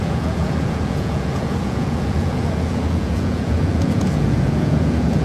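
Cummins ISC diesel engine of a 1999 Nova Bus RTS transit bus running, heard from on board as a steady low drone that grows a little louder in the last couple of seconds.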